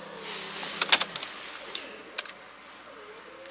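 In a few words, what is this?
car engine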